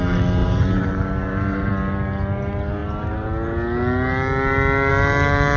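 Gas engine and propeller of a radio-controlled airplane droning steadily in flight. The pitch dips slightly, then rises as it grows louder in the second half. A brief low thump comes just after the start.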